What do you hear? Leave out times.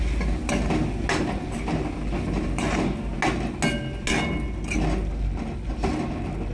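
Metal spatula stirring cauliflower and peas in a metal kadhai, scraping and knocking against the pan with several sharp clanks.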